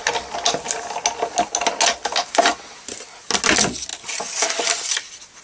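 Sizzix Big Shot die-cutting machine being hand-cranked, its platform and cutting plates passing between the rollers to cut a circle die through cardstock: a run of irregular clicks, with louder knocks near the start and about three and a half seconds in.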